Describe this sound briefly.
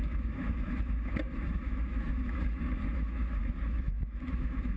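Wind rumble and wet road noise from a road bike racing on rain-soaked pavement, picked up muffled through a waterproof GoPro housing mounted on the bike.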